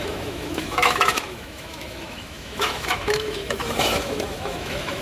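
Ceramic saucers and plates clinking and knocking against each other as they are picked through, in several short bursts of clatter.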